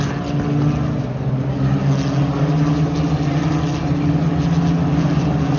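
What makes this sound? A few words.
race car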